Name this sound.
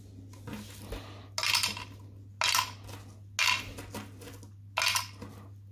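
filter media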